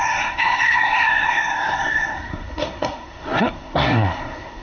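A fowl calling: one long, drawn-out crow that falls slightly in pitch, then two short, loud swooping calls, one rising and one falling, a little after the middle.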